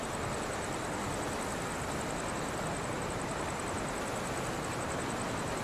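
Steady outdoor background hiss at night, with a fast, evenly pulsing high-pitched trill throughout.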